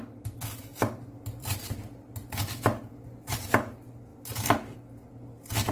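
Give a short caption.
Chef's knife slicing an onion on a plastic cutting board.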